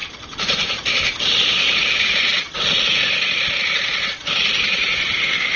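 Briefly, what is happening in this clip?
A hand-held chisel cutting into a large wooden blank spinning on a wood lathe.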